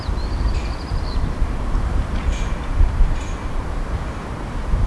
Berliner Vorstadt, Potsdam, Deutschland - Bühne
15 May, 15:26